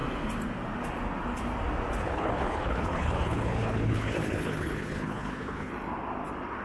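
Road traffic: a motor vehicle passes close by. Its sound swells to a peak about halfway through, then fades as its engine pitch drops.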